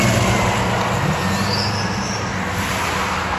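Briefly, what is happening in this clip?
2018 Seagrave Marauder fire engine's siren wailing.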